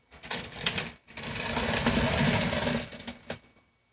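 A wet acrylic-poured canvas being handled and turned on a plastic-covered board: a few light knocks and clicks, then about two seconds of the canvas scraping and rubbing across the plastic.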